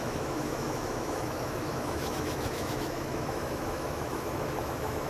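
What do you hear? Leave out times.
Steady hiss from the gas stove under a kadai of simmering curry gravy.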